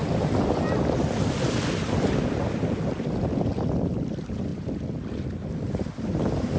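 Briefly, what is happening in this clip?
Small sea waves washing in and breaking at the shoreline.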